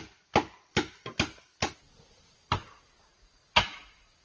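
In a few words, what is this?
tree chopping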